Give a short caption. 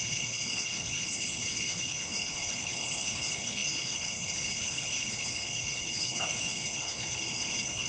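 Steady night chorus of crickets and katydids: a continuous high trilling in several pitch layers, with no breaks.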